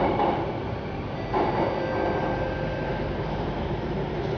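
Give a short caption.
SMRT Circle Line C830C metro train running through a tunnel, heard from inside the car: a steady rumble of wheels on track.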